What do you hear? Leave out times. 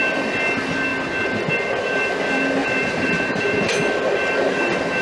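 Holiday-light-decorated freight cars of a train rolling past at speed, wheels clicking and rumbling over the rails, with a steady high-pitched ring over the top.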